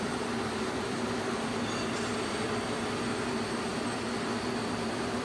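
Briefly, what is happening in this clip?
A high-speed film blowing machine with an inline two-colour flexographic printer running steadily: a constant machine hum with a steady high-pitched whine over it as the motors and rollers turn.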